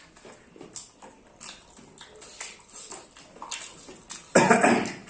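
Eating sounds of people eating rice and chicken with their hands: wet chewing, lip smacks and fingers squishing rice, heard as many small clicks. About four and a half seconds in there is a short, loud, breathy burst from one of the eaters.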